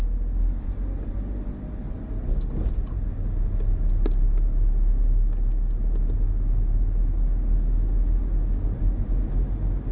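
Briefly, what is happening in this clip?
Car being driven, heard from inside the cabin: a steady low rumble of engine and tyres, with scattered light clicks.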